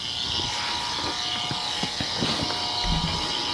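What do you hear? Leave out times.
EMI meter plugged into a wall outlet, its speaker giving a faint steady hiss with thin buzzing tones. The sound is the audible sign of high-frequency noise (dirty electricity) on the household power line.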